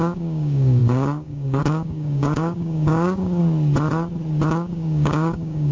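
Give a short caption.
Citroën Saxo VTS four-cylinder engine held at about 3,800 to 4,000 rpm by the throttle alone, breathing through a BMC induction kit and a 2-inch Supersprint straight-through exhaust.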